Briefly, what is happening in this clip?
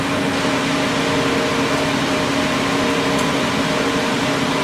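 Electric box fan running, a steady hum and hiss with a few faint steady tones.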